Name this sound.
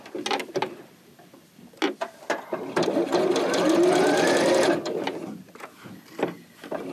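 sewing machine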